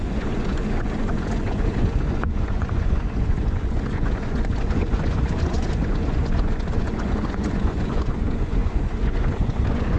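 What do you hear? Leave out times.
Mountain bike riding down a rough trail: a steady rush of wind on the camera microphone and tyre noise, with many small knocks and rattles from the bike.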